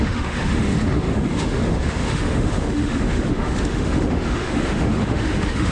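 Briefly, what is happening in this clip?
Mountain bike riding fast down a dry dirt and gravel trail, with wind buffeting the microphone: a steady low rumble of wind and tyres on dirt, with occasional small rattles and stone hits.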